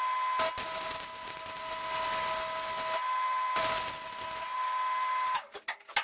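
Stick welding on galvanized steel pipe: the arc crackles and hisses steadily as a heavy weld is run joining a fitting to the pipe, over a steady high whine. The arc breaks off briefly around the middle and strikes again, then stops about five and a half seconds in, followed by a few light clicks.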